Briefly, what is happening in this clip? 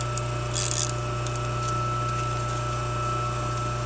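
A hand tap being turned with a tap wrench, cutting threads in an aluminium plug: small scraping and clicking.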